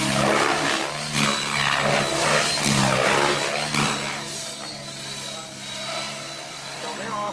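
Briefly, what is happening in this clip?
KDS Innova 700 radio-controlled helicopter flying aerobatics: a steady high motor whine under rotor-blade noise that rises and falls. In two long stretches the blades chop in rapid pulses as the helicopter is thrown through manoeuvres.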